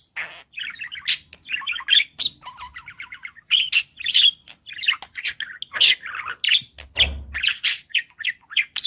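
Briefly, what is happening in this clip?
Budgerigars warbling and chattering: a continuous run of quick chirps, clicks and squeaks.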